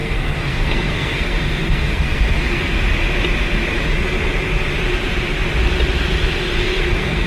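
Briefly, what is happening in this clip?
Steady rush of air over the canopy of an unpowered ASK 13 training glider in flight, heard inside the cockpit.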